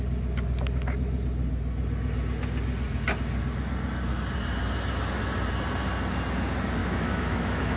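1990 Ford F-250 pickup engine idling steadily, just started on its freshly installed alternator and battery and running smoothly. A sharp click comes about three seconds in, and the engine sounds a little brighter from about halfway through.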